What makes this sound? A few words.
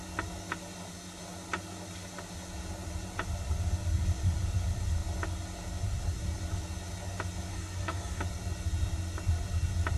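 ambient noise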